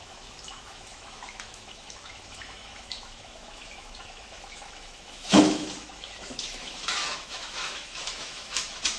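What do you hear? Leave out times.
Samosas deep-frying in a wok of hot oil, a steady sizzle, with a metal skimmer clinking and scraping against the wok as the samosas are turned and lifted.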